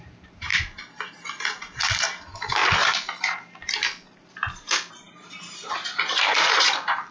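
Irregular crinkling noises in about half a dozen short bursts, the loudest near the end.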